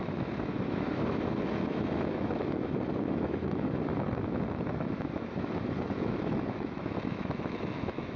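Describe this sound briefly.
KTM 990 SMT motorcycle's V-twin engine running while riding, its pitch rising and falling, with wind rushing over the microphone.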